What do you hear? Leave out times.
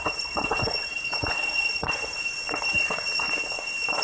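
Footsteps of several people walking on a forest trail, with irregular light knocks and rustles from bags and gear, over a steady faint high whine.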